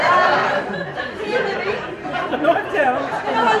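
Indistinct talking and chatter from several voices.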